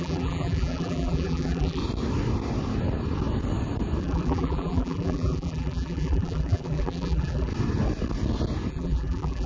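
Band sawmill cutting lengthwise through a siris log: the saw and its motor run as a loud, steady low drone throughout, without a break.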